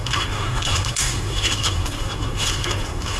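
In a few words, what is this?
spoon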